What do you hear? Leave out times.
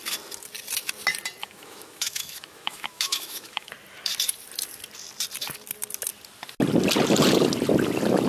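Knife slicing a tomato held in the hand over a metal bowl: scattered soft cutting clicks and squishy scrapes.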